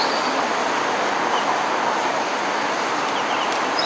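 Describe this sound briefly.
Steady outdoor ambience with a handful of short, high chirps scattered through it.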